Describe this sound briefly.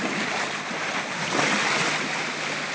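Boat's bow wave rushing and splashing along the hull as it moves through the sea, with wind buffeting the phone's microphone.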